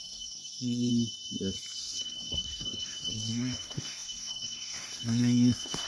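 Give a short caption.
Steady high chorus of crickets and other insects.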